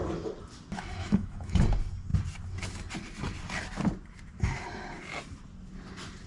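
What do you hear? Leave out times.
Scattered clicks and knocks of hands working under a car's hood.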